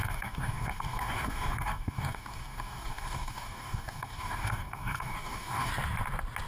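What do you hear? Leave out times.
Skis scraping and hissing over packed snow on a downhill run, with frequent sharp clicks and knocks and swells of low rumble.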